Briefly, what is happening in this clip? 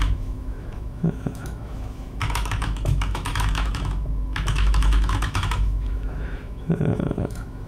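Typing on a computer keyboard.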